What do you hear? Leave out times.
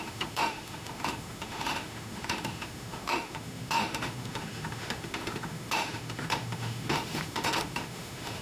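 Folding metal camp table being put together: irregular clicks, knocks and rattles as the leg frame is snapped open and the top panel is fitted on, over a steady high insect trill.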